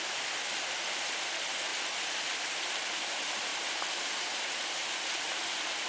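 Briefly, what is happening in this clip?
Small waterfall spilling down rock into a pool: a steady, even rush of falling water, weighted toward the high end.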